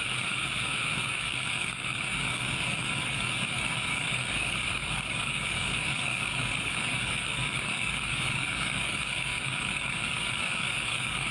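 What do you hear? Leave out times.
Sikorsky HH-60 Pave Hawk helicopter in flight: its twin turboshaft engines and rotor make a loud, steady noise mixed with wind rush on a camera mounted outside the airframe, with a thin, steady whine throughout.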